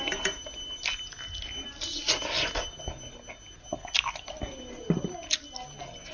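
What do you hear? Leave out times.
A person chewing a mouthful of rice and chicken eaten by hand, with short crunches and mouth clicks.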